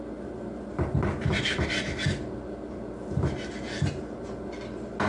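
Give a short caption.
Kitchen knife cutting through rolled cinnamon-roll dough and knocking on a wooden cutting board.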